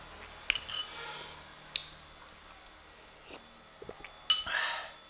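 Metal spoon clinking against a glass bowl and plate while eating: three sharp ringing clinks, about a second, two and four and a half seconds in, the first and last each followed by a short scrape.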